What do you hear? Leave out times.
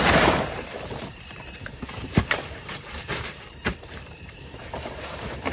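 Large banana leaves rustling and crinkling as they are handled and spread on a dirt floor, in irregular bursts with light taps between.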